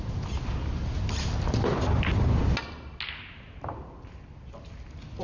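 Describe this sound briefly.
Several sharp, separate clicks of snooker balls, cue tip on cue ball and ball on ball, over the low hum of a quiet arena.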